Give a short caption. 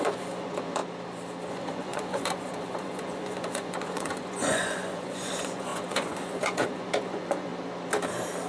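Screwdriver clicking, tapping and prying at the black plastic case of an HP DeskJet D1660 inkjet printer to work the cover off: many scattered sharp clicks with a few short scrapes, over a steady low hum.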